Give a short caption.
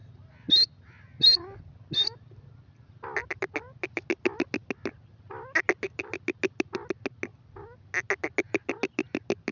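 Grey francolin calling. Faint scattered clucks come first.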